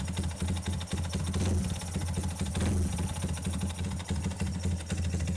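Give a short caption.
Yamaha Y15ZR motorcycle's single-cylinder four-stroke engine running, very noisy, with a loud fast rattle over its low rumble. The noise comes from the left (magneto) side, where the rivets holding the flywheel magnet have worked loose and let the magnet shift on its hub.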